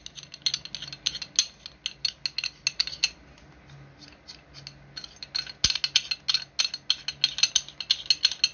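Rapid metallic clicking of an adjustable wrench as its worm screw is spun and the jaw runs open and shut. It comes in two runs, the second louder and starting about five and a half seconds in. A faint steady low hum runs underneath.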